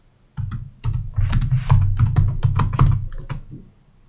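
Typing on a computer keyboard: a quick run of keystrokes, entering a password at a terminal prompt and then the Return key. It starts about half a second in and stops just before the end.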